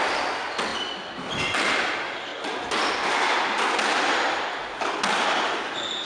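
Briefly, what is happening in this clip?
Squash rally.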